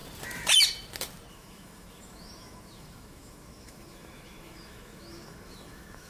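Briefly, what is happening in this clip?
Rose-ringed parakeet giving loud, short screeches.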